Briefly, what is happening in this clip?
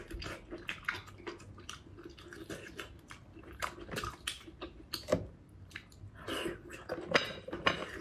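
Close-miked eating of cooked sea snails: wet chewing and slurping.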